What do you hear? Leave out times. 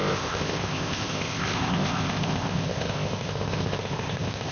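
Classic trial motorcycle engine running at low revs as the bike picks its way over a rough wooded section.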